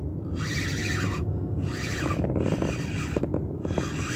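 Spinning reel cranked steadily under load while a hooked zander is reeled in, a rasping whir that comes in bursts of about one per second with short breaks between them.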